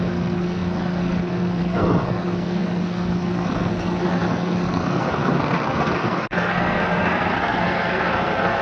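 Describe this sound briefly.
Bulk bag unloading machinery running steadily with a low hum.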